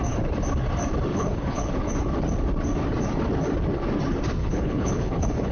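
Express train running through a rail tunnel, heard from the open coach doorway: a loud, steady rumble of wheels and coaches on the track, with a faint high ticking repeating two or three times a second.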